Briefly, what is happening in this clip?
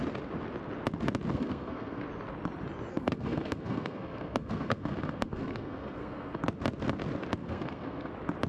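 Aerial fireworks display: shells and rockets bursting in quick succession, many sharp bangs over a continuous rumble and crackle.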